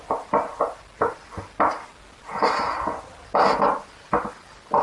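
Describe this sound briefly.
Hands mashing and squishing a soft mixture of boiled mashed potato, chicken and cheese in a bowl.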